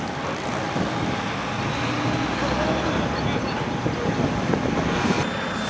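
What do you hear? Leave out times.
Police siren sounding over street traffic noise.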